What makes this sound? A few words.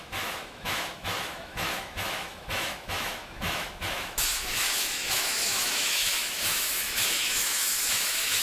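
steam locomotive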